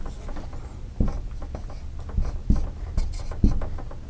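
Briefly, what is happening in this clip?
Dry-erase marker writing on a whiteboard: short scratchy strokes and taps of the tip against the board, with a few soft knocks.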